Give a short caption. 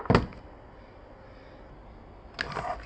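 Hands handling a Sony QX1 camera with a large lens and its plastic articulating mount.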